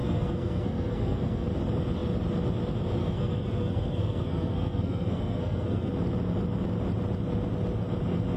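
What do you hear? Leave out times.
Cabin noise of a Robinson R22 helicopter with its four-cylinder Lycoming piston engine and rotor running: a steady, even drone with a couple of held tones.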